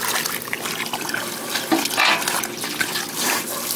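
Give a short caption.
Water running and trickling.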